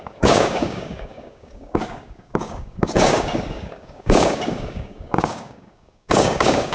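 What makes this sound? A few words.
firework cake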